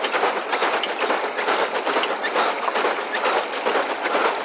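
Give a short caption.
Pedal boat's paddle wheel churning the water: a continuous rapid splashing clatter.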